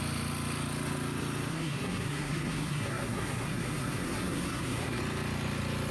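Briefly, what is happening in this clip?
Snow blower engine running loud and steady at a constant speed, being run to burn off the gas left in it.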